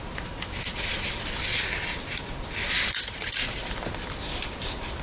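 Paper rustling and crackling as the thick pages and an envelope of a handmade junk journal are handled, with a couple of sharp clicks.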